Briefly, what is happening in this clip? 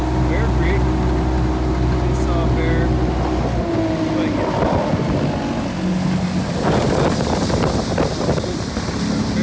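Motorboat engine running under way, holding steady pitches that step up or down a few times, with wind buffeting the microphone.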